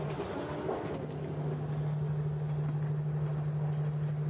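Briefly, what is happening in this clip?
Battery-powered plastic toy train's electric motor running with a steady hum and a fast rattle.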